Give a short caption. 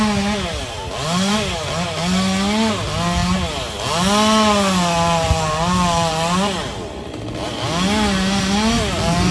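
Two-stroke chainsaw cutting through a palm trunk.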